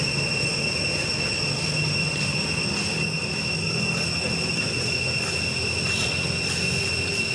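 Cricket trill: one steady high-pitched tone held without a break, over a faint low hum.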